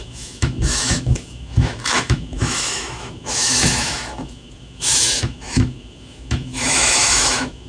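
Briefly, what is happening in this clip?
Sharpie permanent marker drawing lines on paper.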